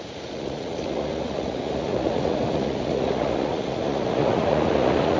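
Steady rushing of a river flowing below the road, growing gradually louder.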